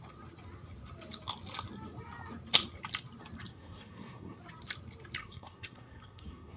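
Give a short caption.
Close-up eating sounds: fingers mixing soft rice and dal on a steel plate, wet chewing and many small mouth clicks.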